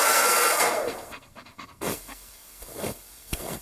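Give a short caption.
Hair dryer switched on and blowing.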